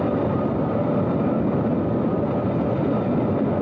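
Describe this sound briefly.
Opicina tramcar running along its track: a steady rumble of wheels on rails and the car's running gear.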